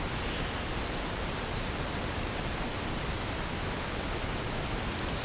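A steady, even hiss of recording background noise with nothing else over it.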